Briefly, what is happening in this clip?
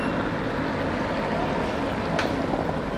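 Street traffic noise as a car drives past on the road.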